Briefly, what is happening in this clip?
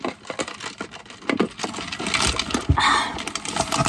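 Small handling noises while drinking soda through a straw from a plastic cup over fast-food paper wrappers.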